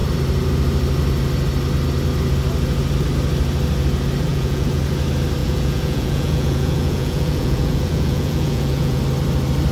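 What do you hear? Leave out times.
Helicopter in flight heard from inside the cabin: the steady drone of engine and rotor, with a strong low hum.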